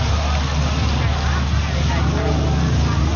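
Gas burners under a row of hoi tod frying pans running with a steady low roar, with crowd chatter over it.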